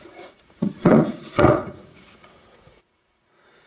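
Knocks and thumps from a three-quarter-inch birch plywood box base being handled, with two loud ones about a second in and half a second apart.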